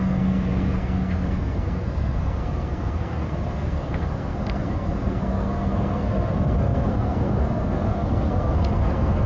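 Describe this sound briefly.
Jet engine noise from an Airbus A220-300's Pratt & Whitney PW1500G geared turbofans at takeoff power, heard from beside the runway with a few steady tones in the noise.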